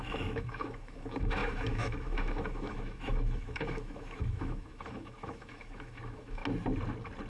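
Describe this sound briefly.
Water slapping and washing against a Laser dinghy's hull under sail, heard through the deck with irregular knocks and thumps.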